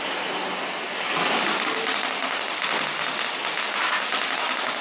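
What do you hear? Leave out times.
Horizontal flow-wrap (pillow) packing machine running as it wraps kitchen towels in plastic film: a steady whir.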